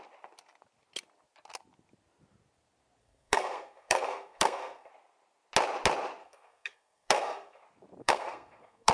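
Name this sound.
pistol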